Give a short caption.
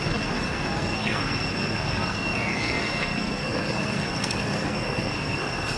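Steady high insect drone, two even tones held throughout, over outdoor background noise.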